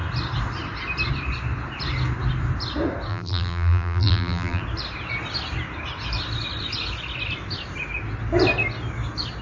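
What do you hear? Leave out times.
Sparrows chirping: many short, faint calls with a few rapid trills, over a low background rumble.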